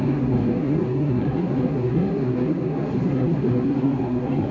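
Steady cabin noise inside an Airbus A321neo with Pratt & Whitney PW1100G geared turbofans: an even, low rush of airflow and engine noise with a faint steady hum above it.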